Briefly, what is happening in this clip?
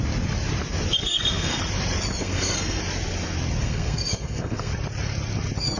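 Heavy wind buffeting the microphone while riding along at speed, a steady loud rush of noise.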